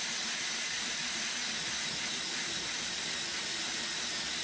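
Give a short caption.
Power drill spinning a 2-inch hole saw through the sheet-metal top of an old refrigerator: a steady, loud whir with the grinding of the saw cutting.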